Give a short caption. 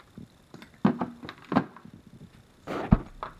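Metal sockets and wrenches clinking and knocking in a plastic socket-set case as a macaque rummages through them, in a handful of separate knocks and clatters.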